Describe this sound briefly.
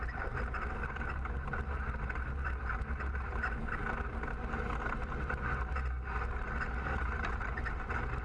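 ATV engine running steadily while riding a gravel trail, with a constant low rumble.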